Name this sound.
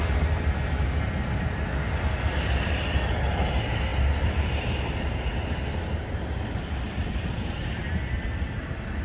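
road traffic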